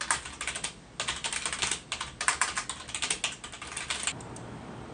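Fast typing on a computer keyboard: a rapid run of key clicks, a brief pause about a second in, then a second run that stops about four seconds in.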